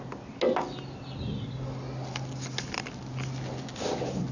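Small metal clicks and taps of a pick prying the primer bulb and its retaining ring out of a lawnmower carburetor, with one sharp click about half a second in and lighter clicks later as small parts and tools are handled. A low steady hum runs underneath.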